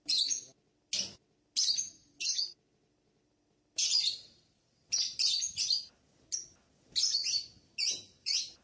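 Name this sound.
hanging parrot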